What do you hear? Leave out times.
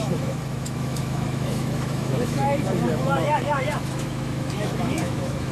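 Voices talking over a steady low engine hum.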